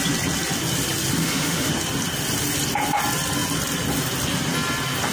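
A cup of water poured into a hot frying pan of oil-fried spices, sizzling steadily as it hits the oil. Two sharp taps about three seconds in.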